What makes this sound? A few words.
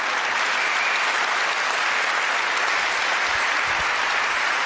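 audience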